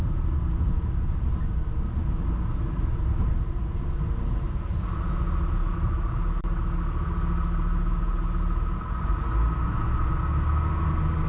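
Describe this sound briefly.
Diesel engine of a 2007 Thomas HDX school bus, a Mercedes engine, running steadily while the bus drives.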